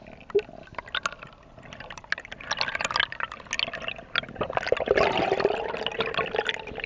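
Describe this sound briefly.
Underwater sound through an action camera's housing: water sloshing and gurgling, with scattered clicks.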